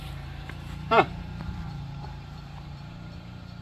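Gas-engine pressure washer running steadily at a low level, a constant engine hum.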